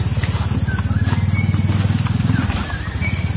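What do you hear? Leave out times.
Outdoor ambience: a steady high hiss and a low steady rumble, with scattered soft clicks and a few faint short chirps.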